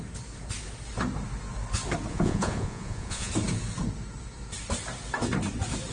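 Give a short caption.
XY-398D six-roll kitchen towel bundle packing machine running.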